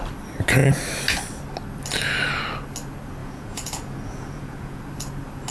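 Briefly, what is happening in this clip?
Computer keyboard keys and mouse buttons clicking now and then, faint over a low steady hum.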